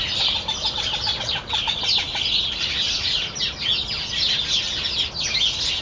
Saint-Pierre-la-Garenne, France - Sparrows
The crazy sparrows are fighting on a tree, like they do every morning !